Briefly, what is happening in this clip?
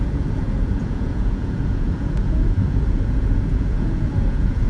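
Steady low rumble of a car's engine and tyres heard from inside the cabin while driving.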